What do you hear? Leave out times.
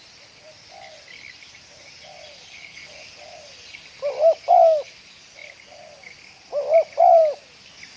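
Spotted dove cooing in short stuttering phrases, the "gagap" style.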